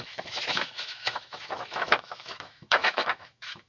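Sheets of printed paper rustling and crinkling in irregular short strokes as they are handled and unfolded.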